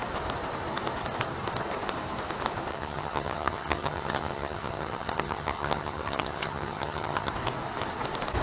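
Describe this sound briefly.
Steady rain: an even hiss with many scattered sharp drop ticks.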